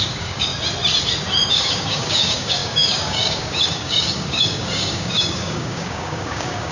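A small bird chirping faintly in a quick series of short, high notes, about three a second, which stops about two-thirds of the way through.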